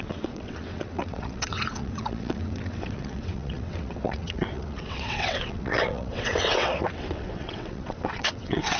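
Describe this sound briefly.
Close-miked chewing of juicy watermelon: wet crunching and mouth smacking.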